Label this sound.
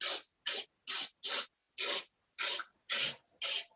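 spray bottle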